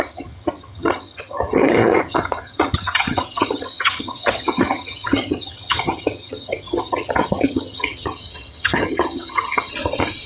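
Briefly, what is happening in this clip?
Close-up eating sounds.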